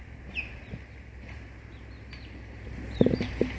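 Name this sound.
chick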